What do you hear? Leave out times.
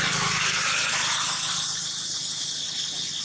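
Outdoor ambience: a steady high insect drone throughout.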